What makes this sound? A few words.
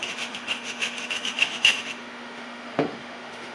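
pepper mill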